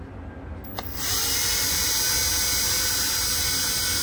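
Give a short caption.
Cordless drill spinning a small brush attachment.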